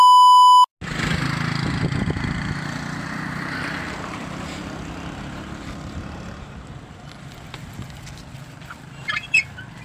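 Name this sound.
motorbike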